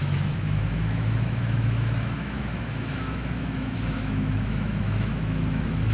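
Steady low hum and rumble of outdoor background noise, typical of distant road traffic, with no distinct event standing out.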